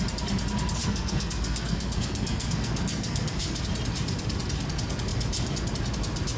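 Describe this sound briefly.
Union Pacific diesel yard switcher locomotives passing slowly under power: a steady, heavy engine rumble with a fast, even beat over it.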